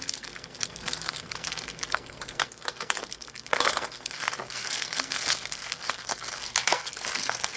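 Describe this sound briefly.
Bubble wrap crinkling and crackling as hands handle it and a utility knife cuts into it.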